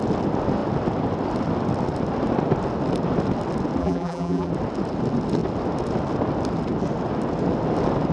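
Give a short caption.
Wind rushing and buffeting over an action camera's microphone on a road bike moving at about 40–45 km/h, with tyre noise from the road. It is a steady, loud noise with scattered small ticks.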